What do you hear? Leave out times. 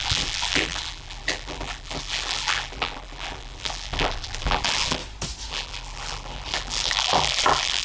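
White tissue paper crinkling and rustling in irregular bursts as it is folded and pressed around a small pottery tumbler, with short tearing sounds and scattered light taps.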